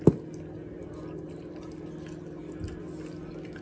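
Close-up eating sounds: faint wet chewing and mouth ticks of someone eating barbecue rib meat, over a steady low hum. A sharp low thump stands out about a third of a second in, with a softer one near the end.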